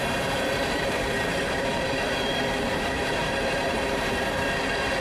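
Empty steel coal hopper cars rolling past: a steady rumble of wheels on rail, with a few steady ringing tones over it.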